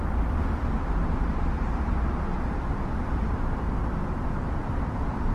Lyeninski Rayon, Minsk, Belarus - under the bridge
7 August 2016, ~16:00